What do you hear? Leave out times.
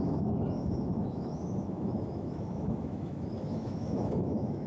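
Thunder rolling in a long, continuous rumble with rain, swelling and easing several times. A series of short, high chirps is heard above it.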